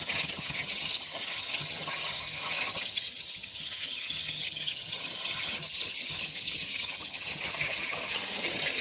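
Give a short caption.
Strong jet of water from a pump-fed irrigation hose spattering onto coffee leaves and soil, a steady hissing spray that swells and eases.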